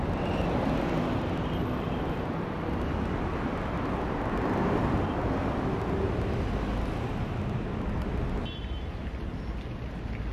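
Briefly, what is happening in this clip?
City street traffic noise: passing motor vehicles and engines.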